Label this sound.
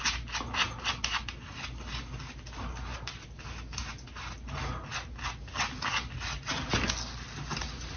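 fingers rubbing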